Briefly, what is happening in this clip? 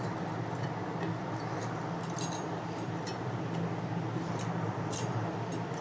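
Dough being rolled out with a wooden rolling pin on a rolling board: many light, irregular clicks and clinks from the pin and the bangles on the roller's wrists, over a steady low hum.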